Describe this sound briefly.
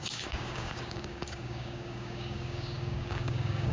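Electric desk fan running with a steady low hum.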